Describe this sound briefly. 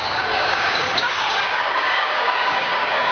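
Indoor volleyball rally in a large gym.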